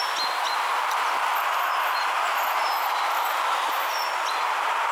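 Steady outdoor background noise with a few faint, short, high bird chirps scattered through it.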